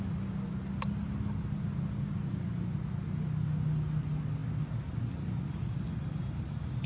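Steady low drone of a running motor, with one sharp click about half a second in and a few faint ticks near the end.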